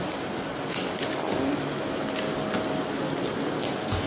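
Handling of a cardboard crayon box: light rustling with a few small sharp clicks, the loudest about a second in.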